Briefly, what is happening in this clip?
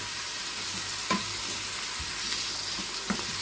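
Chopped onions sizzling in melted margarine and sugar in a stainless steel pot, stirred with a wooden spatula that knocks and scrapes against the pot.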